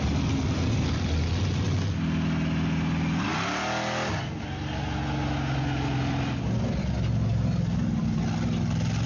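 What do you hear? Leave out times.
Off-road 4x4 mud truck engine revving, its pitch rising and falling several times, under a steady rush of noise.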